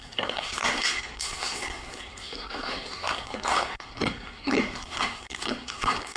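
A thick disc of ice bitten and crunched between the teeth: a series of sharp cracks and crunches, the loudest about half a second in.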